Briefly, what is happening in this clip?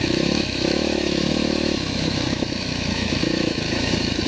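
Dirt bike engine running under throttle from the rider's own bike.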